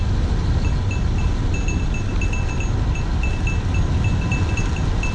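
Wind buffeting the microphone and tyre noise from a road bike descending at speed, as a steady low rush. Short high pings recur irregularly over it, at times several a second.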